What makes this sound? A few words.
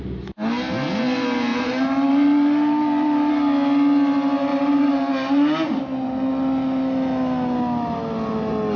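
motorcycle engine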